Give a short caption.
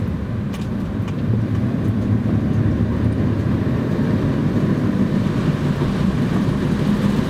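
Motor vehicle driving on a road: steady engine, tyre and wind noise.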